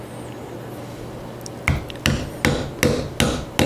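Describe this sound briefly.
Mallet striking a spot-setting tool, driving domed brass cap spots through holster leather onto a stone slab.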